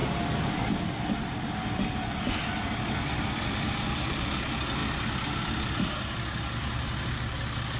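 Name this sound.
vehicle engine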